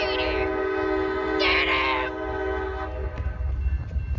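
Train horn sounding one long, steady chord of several notes, cutting off about three seconds in, over a low rumble.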